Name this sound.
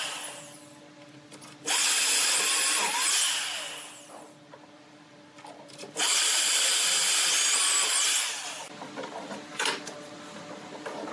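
electric drill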